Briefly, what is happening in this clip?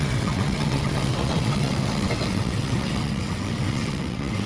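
Freight train of open-top wagons rolling past on the rails.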